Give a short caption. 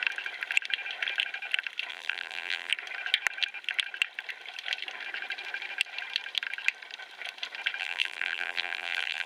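Underwater sound picked up by a camera held below the surface.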